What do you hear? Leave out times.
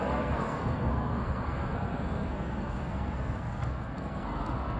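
Road traffic: a car passing on the adjacent road.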